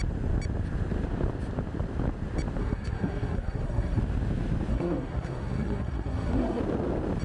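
Steady rush of airflow buffeting the onboard camera's microphone on an RC model plane descending to land, with no motor tone to be heard.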